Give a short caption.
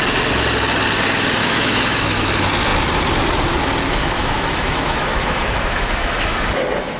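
Steady engine rumble of an armoured personnel carrier with street noise.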